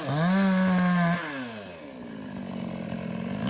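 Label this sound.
chainsaw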